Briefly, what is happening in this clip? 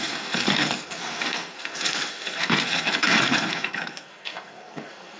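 Black corrugated plastic drain pipe being handled and pulled into place, its ribbed plastic rubbing, crackling and knocking irregularly.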